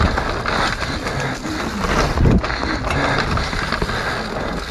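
Mountain bike descending a dirt forest trail at speed: the tyres rolling over dirt and roots and the bike rattling over bumps, with a heavier thud about two and a half seconds in.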